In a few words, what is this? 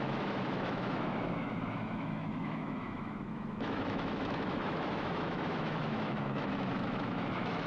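machine gun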